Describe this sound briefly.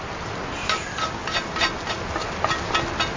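Solo Stove wood-burning camp stove burning with a steady crackling hiss.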